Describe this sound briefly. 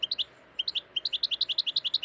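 European goldfinch singing: long runs of fast, evenly repeated high notes mixed with quick rising and falling whistled notes and a few buzzy phrases.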